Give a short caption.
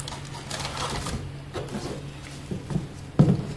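Hands unpacking a cardboard shoebox: tissue paper rustling and black rubber-soled sandals being handled, with scattered light clicks and taps.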